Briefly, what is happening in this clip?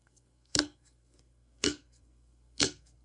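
Thick slime being handled.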